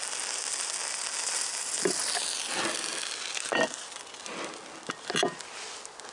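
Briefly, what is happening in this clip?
Hot cast-iron sandwich iron, just off the fire, set down on wooden boards and opened: the toasted sandwich inside sizzles and crackles, with sharp clacks and knocks of iron on wood.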